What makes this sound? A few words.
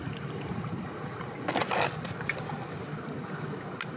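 metal tool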